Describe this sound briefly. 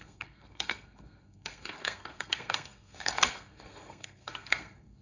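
Plastic Boveda humidor bag being handled and unzipped: a run of crinkles, rustles and sharp clicks from the plastic and its zipper slider.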